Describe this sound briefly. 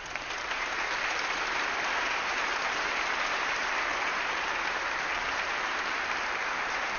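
Audience applause in a large hall.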